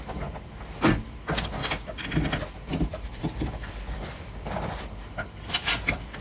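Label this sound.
engine parts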